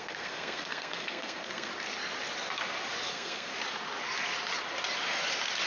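Ice hockey skates scraping and carving on the ice, with a few sharp clacks of sticks on the puck and ice, over the steady hiss of an arena. The scraping swells near the end as players battle for the puck.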